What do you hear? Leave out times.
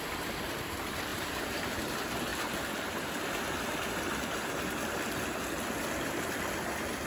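Hot-spring water running steadily through a street drain and gutter.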